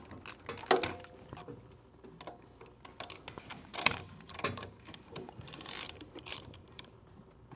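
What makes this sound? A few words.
ratchet wrench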